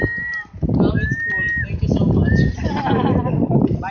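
High-pitched excited squeals from onlookers watching dolphins: three held shrieks, about half a second or more each, amid a babble of excited voices.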